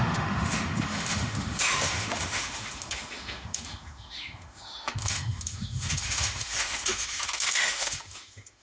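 Hand pruning shears snipping through dry grapevine canes, a few sharp cuts spread over the seconds, with the rustle and clatter of cut canes being pulled from the vine and dropped on a pile.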